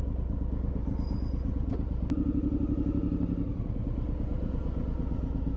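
Suzuki Boulevard M109R's 1783 cc V-twin engine running steadily at an even, unchanging pitch.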